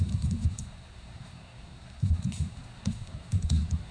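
Typing on a computer keyboard: a quick run of key clicks, a pause of about a second, then more keystrokes.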